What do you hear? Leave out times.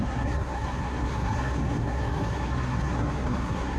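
A 40 hp outboard motor running steadily with the boat under way, its even engine note mixed with the rush of water from the wake.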